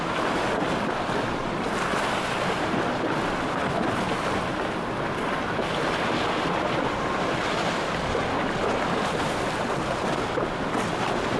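Rushing, splashing seawater and surf, with wind buffeting the microphone and irregular crackling splashes.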